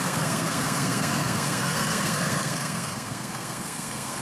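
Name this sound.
ambient noise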